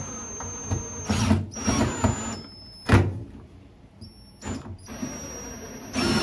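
Cordless drill with a nut driver driving a lag bolt into a wall stud, in short start-stop bursts of motor whine. There is a sharp knock about two and a half seconds in, and a louder, lower-pitched run near the end as the bolt goes in.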